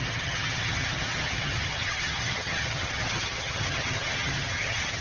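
Steady outdoor background noise: a constant low hum under a faint hiss, with no distinct duck calls.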